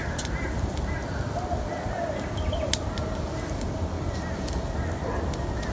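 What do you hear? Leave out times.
Birds calling on and off, some in short falling calls, over a low steady rumble. Scattered sharp crackles come from a small fire of sticks and paper burning low in a kettle barbecue.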